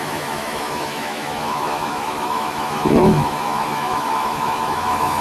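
Steady electric hum with a hiss behind it, and one short low sound about three seconds in.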